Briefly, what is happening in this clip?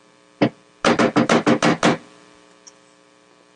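A wooden spoon knocking against a stainless steel saucepan: one knock.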